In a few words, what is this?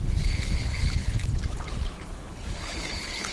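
wind, fishing reel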